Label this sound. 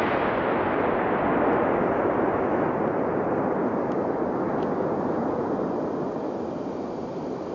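firework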